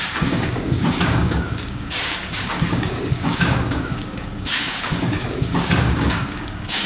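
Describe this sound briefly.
Automatic sachet packing machine running.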